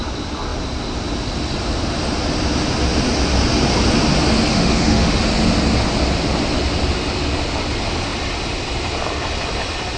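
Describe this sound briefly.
EH500 electric locomotive passing at speed with a freight container train.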